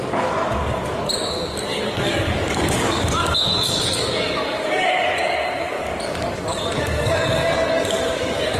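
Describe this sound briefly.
A futsal ball being kicked and bouncing on a wooden sports-hall floor, with players' voices calling out, all echoing in a large hall.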